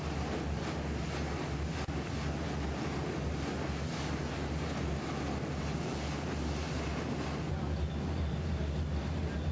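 A boat's engines running steadily under way, with a constant low drone and the rush of water and wind over it. The rumble grows a little louder near the end.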